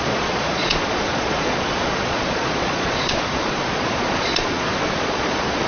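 Three sharp single clicks from the trigger and switch mechanism of an airsoft MK18 electric rifle's lower receiver, worked by hand. The first comes about a second in, the other two a little over a second apart near the middle. No motor runs.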